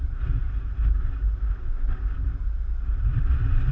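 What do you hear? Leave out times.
Strong wind buffeting the microphone in a windstorm, a steady deep rumble with gusts, over traffic passing on the highway.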